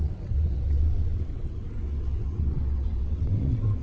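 Car engine running at low revs, a steady deep rumble that swells about half a second in, consistent with the red Dodge Challenger muscle car sitting in the lot.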